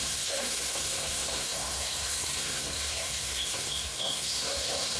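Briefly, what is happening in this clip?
Chicken and mushrooms sizzling steadily on a gas grill as they are turned with tongs.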